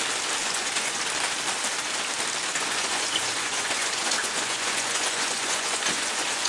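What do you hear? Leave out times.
Steady rain: an even hiss with faint scattered ticks of drops.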